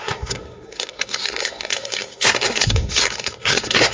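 Foil wrapper of a 2014 Panini Prizm football card pack being torn open and crinkled by hand: a rapid run of crackles that grows louder about two and a half seconds in.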